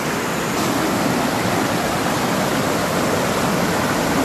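White water of river rapids rushing steadily over rocks, a strong, even flow of noise.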